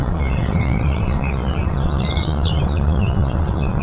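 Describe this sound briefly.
Several small songbirds chirping and singing at once, short calls and phrases throughout, over a steady low rumble.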